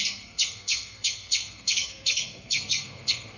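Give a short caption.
Eastern gray squirrel call.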